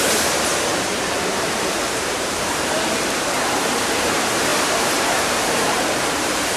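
Steady, even rushing hiss of water heard underwater in a swimming pool, with no distinct splashes or knocks.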